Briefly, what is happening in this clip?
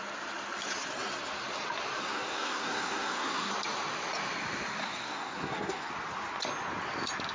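Scattered metal clicks and knocks of a screwdriver and gloved hands working at the stuck cast gearbox cover of a Kobashi rotary tiller, which will not come open at one spot.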